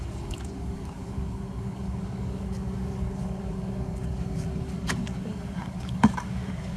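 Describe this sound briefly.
Water splashing and sloshing.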